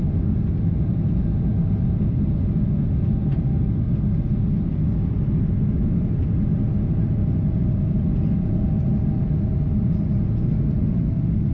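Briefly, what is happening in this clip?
Cabin noise of a Boeing 777-300 climbing after takeoff: a steady, loud rumble of engines and airflow, with a faint steady tone held above it.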